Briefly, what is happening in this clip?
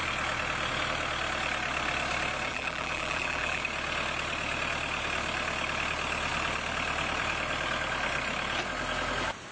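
Tractor diesel engine running steadily as its front blade pushes mud along the road.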